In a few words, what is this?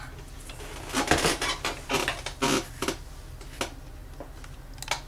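computer mouse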